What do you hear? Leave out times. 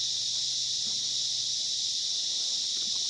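A chorus of cicadas making a loud, steady shrill drone, deafening.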